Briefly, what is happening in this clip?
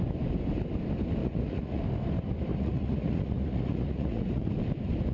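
Car driving at highway speed: a steady, loud rumble of wind and road noise on a camera mounted outside on the hood.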